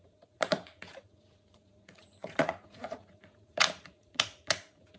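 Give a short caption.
Silicone pop-it fidget toy bubbles being pressed and popped by fingertips.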